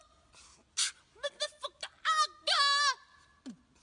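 A man's voice making loud, high-pitched wordless cries in short bursts, the longest just before the end, with a sharp breathy hiss about a second in.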